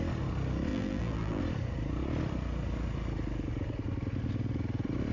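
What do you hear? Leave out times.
Dirt bike engine running while riding a single-track trail, its pitch rising and falling with the throttle, with frequent knocks and rattles from the rough ground.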